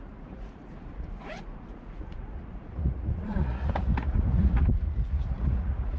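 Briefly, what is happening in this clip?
Sandy sneakers and socks being handled and shaken out by hand.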